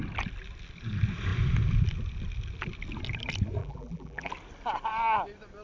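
Sea water washing around an action camera dunked under the surface: a splash, then a low muffled rumble under water, then a few sharp splashes and knocks as it comes back up. A person calls out briefly near the end.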